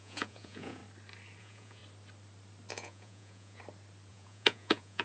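Small toys being handled on a wooden toy shelf: scattered light clicks, taps and rustles, with a few sharper taps near the end.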